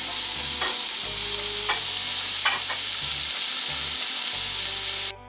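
Diced onion, garlic and ginger with browned pork sizzling in hot oil in a stainless steel soup pot: a steady frying hiss, with a few scrapes as it is stirred. The sizzle cuts off suddenly near the end.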